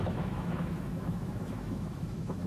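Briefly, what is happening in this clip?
Thunder rumbling over steady rain, slowly fading.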